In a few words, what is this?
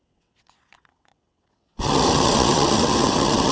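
balloon burner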